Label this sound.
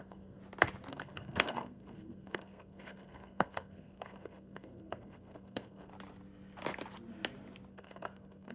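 shrink wrap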